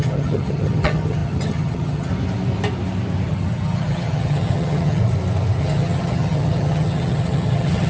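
A spoon stirring in a small stainless-steel saucepan, clicking against the metal about half a second in and again about two and a half seconds in, over a steady low hum and a hiss that grows louder from about halfway.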